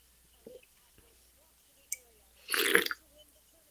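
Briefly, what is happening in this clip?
Two short gulps from a person drinking from a can.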